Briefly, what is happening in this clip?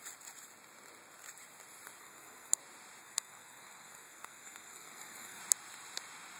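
Light rain falling: a steady soft hiss, with a few sharp ticks standing out.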